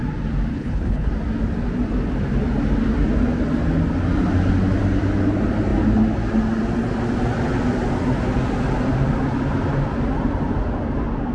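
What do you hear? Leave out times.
Azur (MPM-10) rubber-tyred metro train pulling out and accelerating past.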